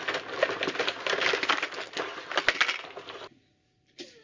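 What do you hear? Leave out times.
Plastic Hot Wheels track pieces and parts spilling out of a tipped box onto carpet.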